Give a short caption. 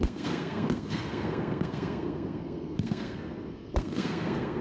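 Aerial firework shells bursting overhead in quick succession.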